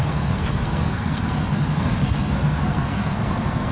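Steady low diesel engine rumble with a constant hum, a fire engine running its pump to feed the hose stream.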